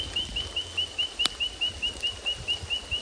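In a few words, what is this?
bird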